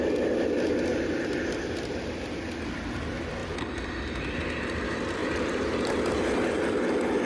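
Lionel O gauge train set running on three-rail track: a steady rumble of wheels and motor, growing louder about six and a half seconds in as the train passes close.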